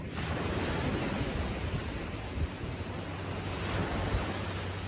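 A small wave breaking at the water's edge of a calm sea and washing up the sand. The rush starts about half a second in, holds for a few seconds, then eases off near the end.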